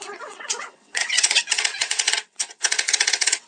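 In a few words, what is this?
power tool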